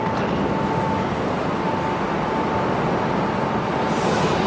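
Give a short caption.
Electric multiple-unit train (a Lastochka, Siemens Desiro RUS) pulling out of the station.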